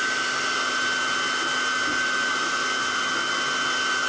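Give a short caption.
Hair dryer running steadily: an even rush of blown air with a steady high-pitched whine.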